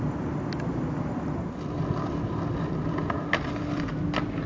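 Skateboard wheels rolling over pavement with a steady low rumble, and a few sharp clacks of the board in the second half.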